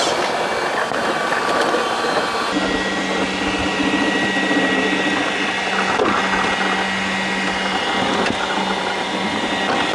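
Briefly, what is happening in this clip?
Electric motor and gear train of a 1:10 scale RC4WD Trail Finder 2 rock crawler whining steadily as it crawls over loose rock. Scattered clicks from tyres and stones.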